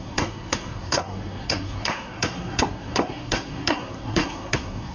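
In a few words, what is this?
knife chopping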